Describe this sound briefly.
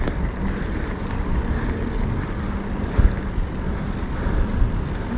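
Mountain bike ridden down a rocky trail: tyres rumbling over rock and dirt, with the bike's frame and chain knocking and rattling.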